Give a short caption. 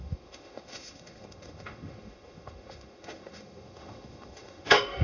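Light rattles and knocks from the skid steer's open steel rear engine door being handled.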